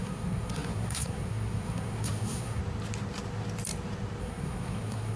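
Khors silicone grip tape being stretched and pressed by hand around a hockey stick shaft: faint, scattered crackles and clicks as the tape pulls and sticks, with one sharper click about three and a half seconds in. A steady low hum runs beneath.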